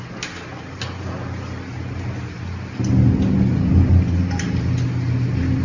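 Thunder following a nearby lightning strike: a low rumble that grows suddenly loud a little over two and a half seconds in, is loudest about a second later, then slowly eases off, over a steady low hum.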